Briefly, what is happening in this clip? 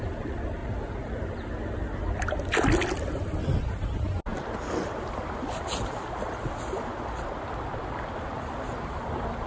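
A shallow forest stream running steadily over riffles.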